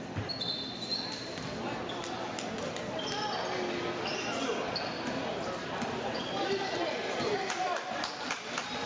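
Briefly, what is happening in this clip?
Basketball dribbled and bouncing on a gym floor, with indistinct shouts and chatter from players and spectators, echoing in a large hall. A few brief high squeals cut through.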